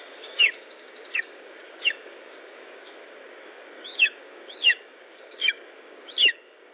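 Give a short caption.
A young bird of prey in the nest calling.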